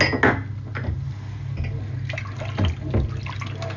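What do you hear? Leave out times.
Silicone spatula stirring semolina into hot milk in a steel pan: irregular scraping, clicking and liquid sloshing.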